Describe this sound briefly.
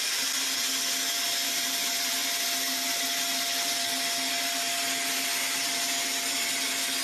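Vinyl record-cutting lathe running: a steady motor whir and hiss over a constant whine and a lower hum.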